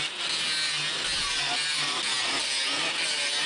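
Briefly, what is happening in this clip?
Angle grinder with a thin cut-off disc cutting through square steel tubing: a steady, high-pitched grinding hiss that eases briefly a few times as the cut goes on.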